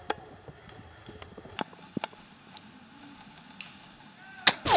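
Airsoft guns firing: scattered sharp clicks, then near the end a louder burst mixed with a short sound that falls steeply in pitch.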